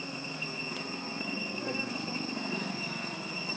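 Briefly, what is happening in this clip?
A steady, high-pitched insect drone holding one unchanging tone with an overtone above it. A few faint clicks sound over it.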